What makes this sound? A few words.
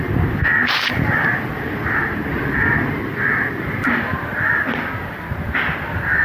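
animal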